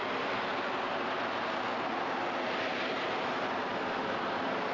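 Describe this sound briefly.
Rolls-Royce Pegasus vectored-thrust turbofan of an EAV-8B Harrier II Plus jump jet running loud and continuous, its pitch rising and falling slowly several times.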